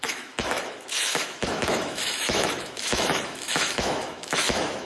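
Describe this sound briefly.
Fireworks going off in a dense, irregular barrage.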